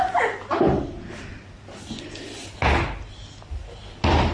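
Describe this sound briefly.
Toddler clomping across a hard wood-look floor with one foot in an oversized adult shoe.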